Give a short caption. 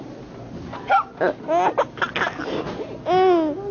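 A young baby giggling in short bursts of high, squealing laughter, set off by an adult's hiccups; several short sharp hiccups fall between the giggles.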